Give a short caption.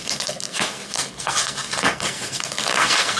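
Thin white wrapping paper crinkling and rustling as it is pulled off a newly bought item by hand, with irregular sharp crackles throughout.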